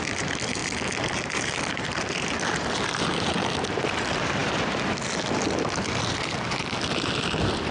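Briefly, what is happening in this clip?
Plastic Oreo packets crinkling and rustling as they are torn open, with cookies clattering onto a metal tray, a dense run of small irregular clicks and a few sharper knocks.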